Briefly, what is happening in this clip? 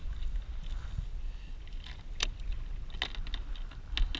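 Steady low wind rumble on the microphone.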